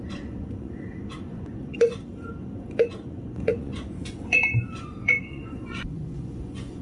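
Glass blender jar clinking as batter is scraped and knocked out of it into ceramic ramekins: about five light, sharp taps at irregular intervals of roughly a second, a few of them leaving a short glassy ring.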